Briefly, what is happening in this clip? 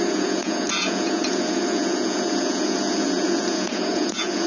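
DC TIG (argon) welding arc burning on stainless steel as a hole in the seam is welded up: a steady hiss and buzz, broken by irregular sharp clicks and crackles.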